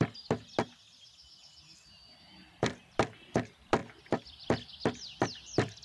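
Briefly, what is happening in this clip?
Steel meat cleaver chopping raw meat into mince on a wooden tree-stump block.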